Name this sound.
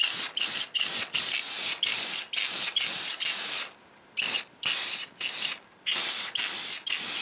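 spray paint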